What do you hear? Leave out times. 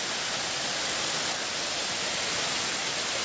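Tall waterfall plunging into a rocky pool: a loud, steady rush of falling water with no breaks.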